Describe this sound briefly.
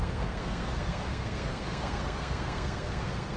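Steady rush of flowing river water, with wind buffeting the microphone in a low rumble.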